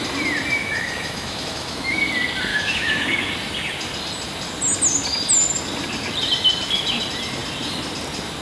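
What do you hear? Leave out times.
Woodland birds singing and chirping, with several short high chirps, over a quiet forest background.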